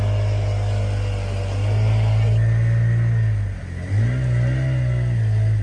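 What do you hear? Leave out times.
Motorboat engine running with a steady drone.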